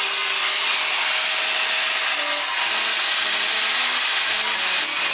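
Electric angle grinder running steadily against steel, grinding the burrs off the edges of a welded square-steel rocket stove.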